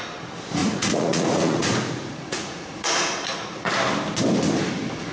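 Hand-lever bench shear cutting sheet metal: a series of sharp clanking cuts as the lever is worked, each fading quickly.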